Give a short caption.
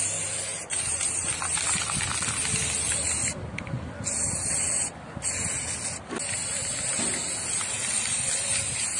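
Aerosol spray paint can spraying in long hissing strokes, with several short breaks where the nozzle is released between strokes.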